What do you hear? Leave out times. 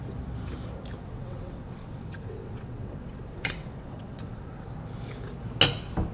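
A metal spoon and fork clinking and scraping against a glass jar and a plate while eating: scattered sharp clinks, about a dozen, at uneven intervals.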